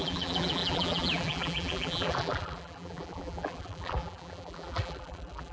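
A small songbird sings one phrase of about two seconds: a fast run of high notes, then a few slower, lower notes, ending in a short flourish. After it come three sharp, isolated clicks.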